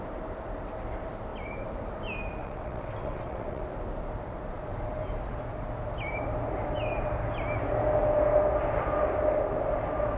Glorieta, NM, so called USA - GLORIETA summer evening 2
more of the evening.......